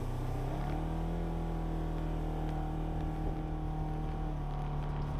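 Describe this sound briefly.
Polaris Ranger XP 1000 side-by-side's twin-cylinder engine running under load in low gear, towing a steel drag over wet clay, heard from inside the cab.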